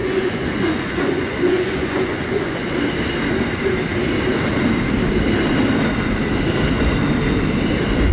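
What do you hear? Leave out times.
Intermodal freight train wagons rolling past close by: a steady rumble of wheels on rail, with wheels clicking over rail joints at a regular beat and a faint steady high ringing from the wheels.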